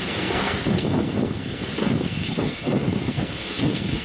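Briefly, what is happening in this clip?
Steam-hauled train moving along a station platform: a low rumble with irregular clanks and clicks from the wheels and couplings.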